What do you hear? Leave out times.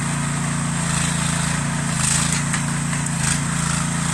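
Small engine powering the hydraulic grabber crane of a forestry timber trailer, running steadily.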